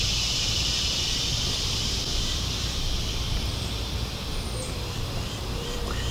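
Steady high-pitched insect chorus that slowly fades, with a few faint bird chirps in the second half.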